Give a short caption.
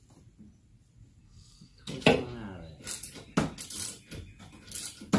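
Metal wrench clinking and knocking on the windshield wiper arm nut as it is loosened.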